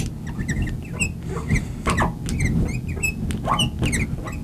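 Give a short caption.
Marker writing on a glass lightboard: a run of short, irregular squeaks and light scratches as the felt tip moves over the glass.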